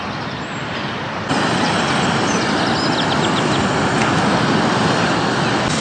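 Wind and sea surf for the first second and a half, then a steady hiss of a gas canister stove burning under a titanium pot.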